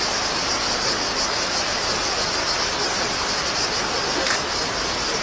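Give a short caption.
Cicada chorus.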